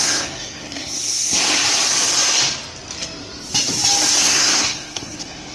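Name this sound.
packing machine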